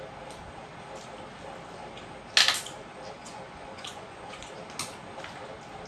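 Eating by hand: fingers working rice and curry on steel plates, with soft wet squishing and small scattered clicks over faint steady background noise. One louder, sharp clatter a little under two and a half seconds in, and a smaller click a couple of seconds later.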